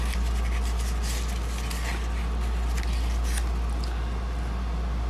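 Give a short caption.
Sheets of thick, crinkle-textured cardstock being shuffled and slid against each other by hand: scattered soft rustles and a few crisp paper clicks, over a steady low hum.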